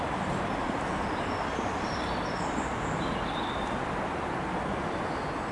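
Steady outdoor background noise with a few faint, high bird chirps in the middle.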